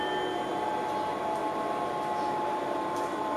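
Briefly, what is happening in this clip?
Cab of an NS SLT electric train on the move: a steady electric whine of several tones that slowly drift up and down in pitch over running noise.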